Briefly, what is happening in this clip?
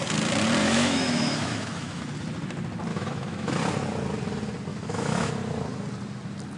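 Quad bike (ATV) engines revving in repeated bursts as they drive through deep mud and water, the pitch rising and falling with each burst over a steady underlying drone.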